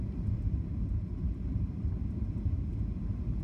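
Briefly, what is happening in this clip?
Cabin noise of a Boeing 737-800 on final approach to landing: a steady, loud rumble of its CFM56-7B turbofans and the airflow, heard inside the cabin at a window seat over the wing.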